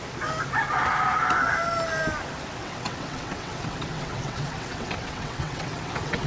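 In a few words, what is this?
rooster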